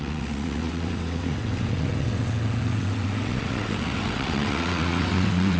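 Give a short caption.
Diesel engine of a Magirus-Iveco fire engine pulling away and accelerating past.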